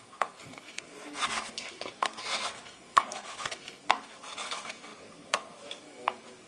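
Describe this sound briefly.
A fork chopping through a clump of tubifex worms on a dish, its tines tapping and scraping against the dish in irregular strokes.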